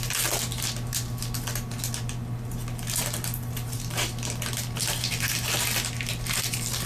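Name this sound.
foil wrapper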